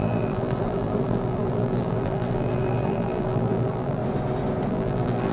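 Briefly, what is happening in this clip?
Trolleybus in motion, heard from inside: tyre and road rumble under steady electric whines from its drive.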